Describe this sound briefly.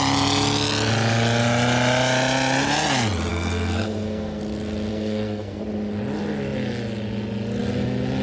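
Volkswagen-engined tubular off-road buggies racing, more than one engine heard at once, each revving up in pitch and dropping back again and again as the drivers shift and lift.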